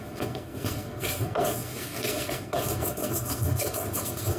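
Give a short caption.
Metal spoon stirring and scraping a rough flour-and-water dough in a stainless steel bowl, with irregular sharp knocks where the spoon hits the bowl.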